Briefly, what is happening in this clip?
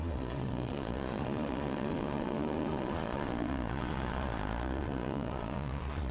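Semi truck's diesel engine running under way, heard close by its exhaust stack. The engine note moves up and down in steps several times as the truck changes speed and gear.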